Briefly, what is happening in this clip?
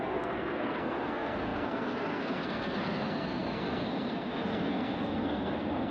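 Seven Aero L-39 Albatros jet trainers flying over in formation.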